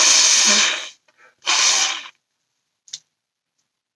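A man blowing his nose hard into a cloth handkerchief, twice: a long blow of about a second, then a shorter one, with a brief small sound near the end.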